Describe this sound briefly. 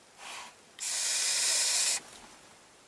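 A vaper drawing hard on a sub-ohm tank (Aspire Triton, 0.4 ohm coil at 40 W, airflow wide open) and exhaling thick clouds.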